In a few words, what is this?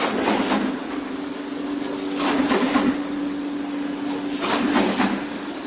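packaging machine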